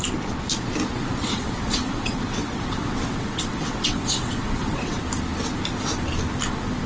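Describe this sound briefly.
Close-miked chewing of rice and chicken curry eaten by hand, with many irregular wet mouth clicks and smacks, over a steady low background hum.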